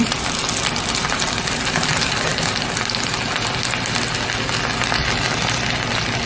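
Fried eggs and avocado slices sizzling in oil in a frying pan: a steady sizzle dotted with many small crackling pops.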